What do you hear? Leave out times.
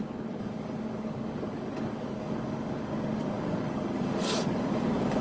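Lorry engine and road noise heard from inside the cab, a steady hum that grows gradually louder.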